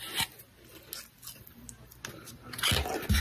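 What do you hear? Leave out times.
Close-up crunching of Grippo's barbecue potato chips being chewed, in irregular crackly bursts.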